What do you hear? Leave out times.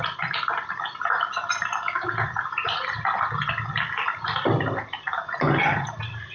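Malpua batter deep-frying in hot oil, bubbling and crackling.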